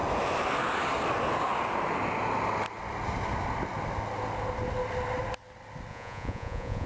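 Freight train hauled by two blue locomotives running along the valley: a steady rushing rumble with a low hum. The noise drops abruptly twice, a little after the start and again past the middle.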